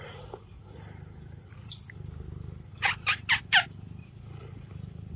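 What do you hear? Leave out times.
Short, sharp animal chirps.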